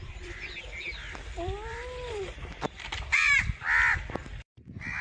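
Three short, harsh bird calls in the second half, over a low rumble.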